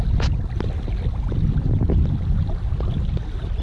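Wind rumbling on the microphone, with a few faint short clicks.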